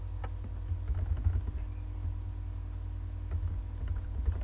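Computer keyboard typing in quick bursts of keystrokes over a steady low hum, with a single click just after the start.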